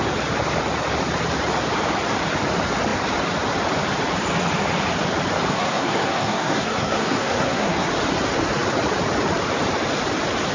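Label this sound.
water splash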